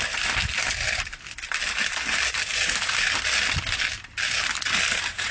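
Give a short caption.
Plastic feed bag crinkling and rustling in the hands as it is opened and tipped to pour feed into a plastic feeder.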